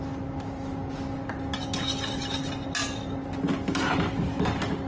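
Metal spoon clinking and scraping against a jar and a small saucepan as chutney is spooned out, with a sharp clink about three seconds in and then a quick run of clinks, over a steady low hum.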